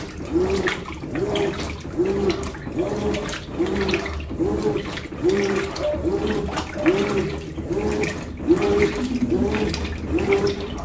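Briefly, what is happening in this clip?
Brastemp BWK14 14 kg top-load washing machine agitating a load of jeans in water.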